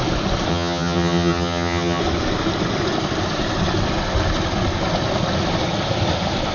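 Small stream's water rushing steadily over a rocky drop into a pool.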